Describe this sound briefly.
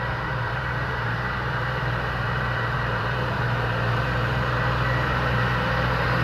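John Deere 5065E tractor's diesel engine running under load while pulling a seven-disc plough.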